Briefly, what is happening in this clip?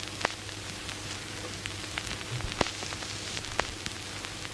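A run of mechanical clicks and clunks.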